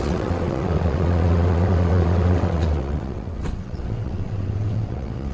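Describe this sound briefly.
Minibus engine and road noise heard on board, a steady rumble.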